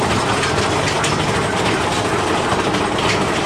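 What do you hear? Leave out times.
Big Thunder Mountain Railroad mine-train roller coaster cars rolling along the track: a steady rumble of wheels on rails with a few scattered clicks, heard from aboard the train.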